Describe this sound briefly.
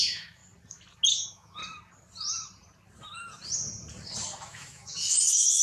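Infant long-tailed macaque crying.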